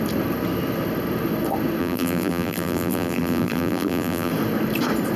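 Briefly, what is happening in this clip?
Someone chewing a mouthful of spaghetti, with scattered light clicks and taps of a fork against plastic dishes.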